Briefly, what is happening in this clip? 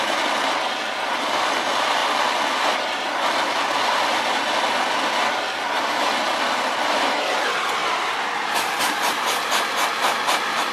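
Oxyacetylene torch flame hissing steadily as it heats a steel rod on a bending jig.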